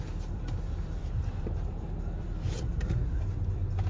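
Steady low rumble inside a car, with light taps and rustles of a cardboard trading-card box being handled, and a short scrape of packaging near three seconds in.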